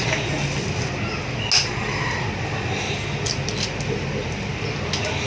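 Eggs being cracked and separated by hand: one sharp crack of shell a little under two seconds in, with a few fainter clicks of shells being handled, over a low steady hum.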